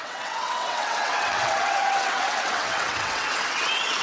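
Audience of uniformed police officers, many in white gloves, applauding; the clapping swells over the first couple of seconds and then holds steady.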